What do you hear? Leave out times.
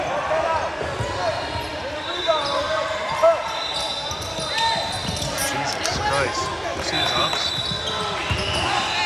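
Many voices talking and calling at once across a large, echoing gym, with a basketball bouncing on the hardwood court.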